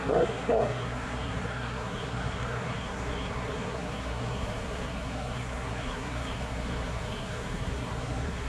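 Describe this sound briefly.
A dog barking now and then.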